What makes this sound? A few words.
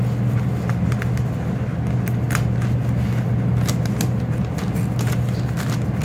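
paper handling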